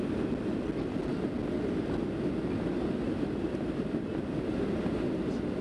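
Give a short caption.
Cabin noise of a Boeing 737-700 rolling out after touchdown, heard from a window seat over the wing: a loud, steady roar of its CFM56 engines and rumble of the wheels on the runway, with the spoilers up as it decelerates.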